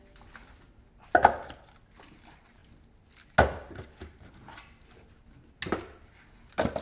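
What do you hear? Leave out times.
Split firewood logs set down one by one onto a stack: four sharp wooden knocks, the last two close together, with lighter clatter and rustling before the first.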